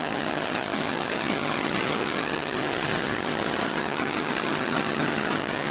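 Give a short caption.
Ocean surf washing in over a rocky shore: a steady rush of water that swells and eases a little in loudness.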